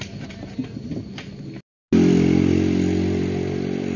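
Rumble of a moving vehicle with scattered clicks, cut off about two seconds in. After a brief gap, a loud, steady engine hum holding one pitch.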